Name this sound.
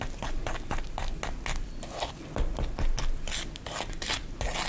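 spatula stirring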